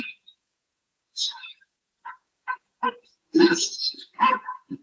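Short, broken bursts of off-screen voices and cries from a film soundtrack playing in the room. They cut in and out with silent gaps between them and grow louder in the second half.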